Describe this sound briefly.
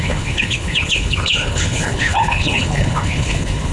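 Young chickens and a young turkey peeping and chirping: short, faint high calls scattered throughout.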